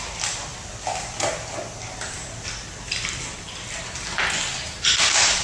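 Dog eating dry kibble from a stainless steel bowl: irregular crunching and clinks of kibble against the metal, loudest near the end.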